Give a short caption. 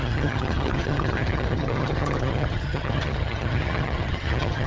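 Wind rushing over the camera microphone and a mountain bike's tyres rolling fast over dry dirt and loose gravel, with many small clicks and knocks from the bike over bumps.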